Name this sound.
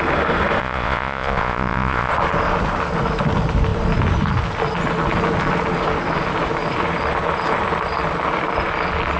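bicycle tyres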